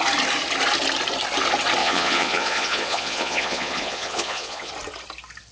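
Sodium carbonate solution being poured from a bucket into a glass aquarium partly full of water, filling an electrolysis bath. The steady splashing pour fades gradually and stops about five seconds in.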